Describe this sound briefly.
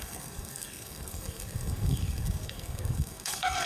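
A metal spatula stirring and scraping thick chili in a cast iron Dutch oven.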